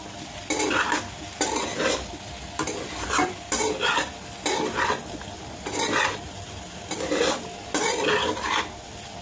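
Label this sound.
spatula stirring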